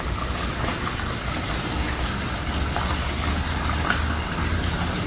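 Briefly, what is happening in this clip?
Steady trickle of running water from a small decorative tap-shaped fountain, with a faint low hum underneath.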